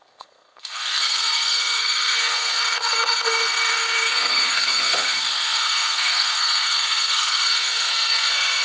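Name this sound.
hair dryer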